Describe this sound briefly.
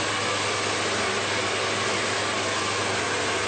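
Handheld hair dryer blowing at full power.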